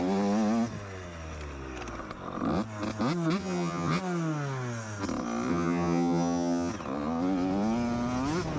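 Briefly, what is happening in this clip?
Dirt bike engine under way.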